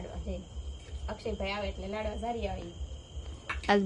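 A steady high-pitched insect trill runs without a break, under quiet talking in a woman's voice.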